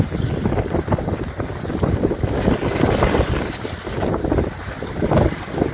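Wind gusting unevenly across the microphone aboard a Cal 29 sailboat close reaching in about fifteen knots of wind, with water rushing past the hull.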